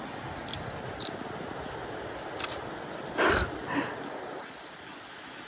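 Camera shutter clicking a few separate times over a quiet outdoor background, with one short, louder noise a little past halfway.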